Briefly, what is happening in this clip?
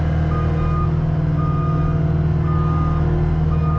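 Skid steer's diesel engine running steadily, heard from inside the operator's cab.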